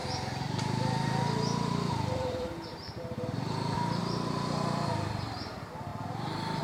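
Scooter running at low speed, its whine rising and falling gently as it goes, with a low hum that fades out twice.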